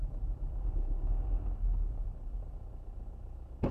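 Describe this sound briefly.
Low engine and road rumble inside a moving car.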